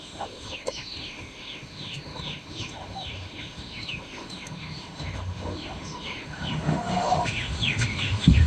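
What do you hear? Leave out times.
Chicks peeping.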